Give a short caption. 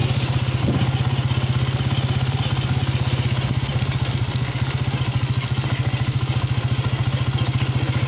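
Motorcycle engine running steadily at an even speed, a constant low drone that does not change in pitch.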